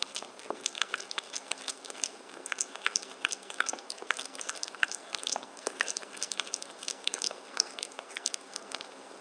Sound effects > Animals
older cat drinking water schlop
12 year old cat Plombette drinks water. Very faint sound. Recorded with Zoom H2.
drinking, water